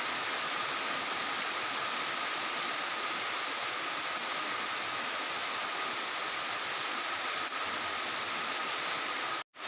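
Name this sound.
rain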